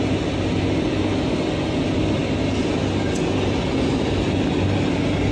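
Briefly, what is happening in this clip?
Lift motor of an MIC-30L vacuum homogenizing mixer running with a steady hum as it raises the lid and mixing head off the tank.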